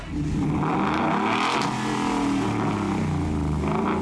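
Truck engine revving loudly, its pitch climbing and falling several times. It comes in suddenly a moment after the start.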